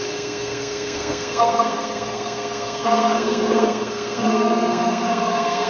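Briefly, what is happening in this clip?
CNC mill spindle running with a steady whine while a cutter machines the crankshaft seal bore in billet aluminum.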